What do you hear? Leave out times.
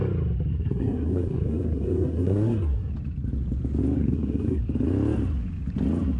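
Big-bore V-twin engine of a modded 2015 Can-Am Renegade ATV, through an aftermarket HMF exhaust, revving up and down again and again under load in mud, with clattering and knocks from the machine.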